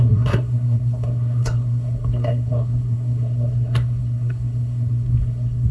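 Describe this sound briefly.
A car's turn indicator ticking inside the cabin over a steady low engine and road hum, signalling the turn.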